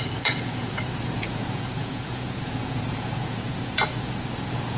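A few sharp clinks of kitchenware, a utensil or plate against the rim of a stainless pan, as raw chicken thighs are laid in: two close together near the start and one more about four seconds in, with a couple of fainter ticks between.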